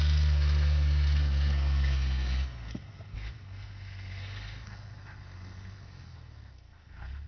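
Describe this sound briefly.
Engine of an old GMC CCKW 6x6 army truck with chained tyres, working under load through snow. It runs steadily.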